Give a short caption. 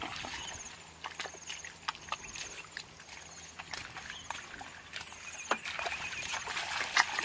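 Hands sloshing and squelching through shallow muddy water while groping for fish, with small splashes that come and go in uneven spells.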